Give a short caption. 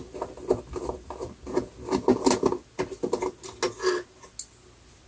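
Metal parts of a turntable's cueing lift mechanism clicking and tapping as hands work them loose.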